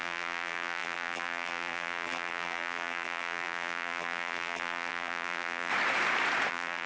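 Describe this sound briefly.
A large audience of lawmakers applauding, many hands clapping steadily together.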